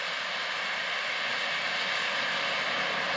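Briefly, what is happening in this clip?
John Deere S790 combine harvester running while it harvests corn, a steady diesel and machinery drone with a faint whine.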